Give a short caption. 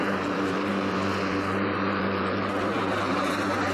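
Stiga Expert Twinclip 950 SQ AE battery lawnmower cutting grass with its side-discharge deflector fitted. The electric motor and twin-layer blade give a steady hum over an even rush of grass being cut and blown out the side.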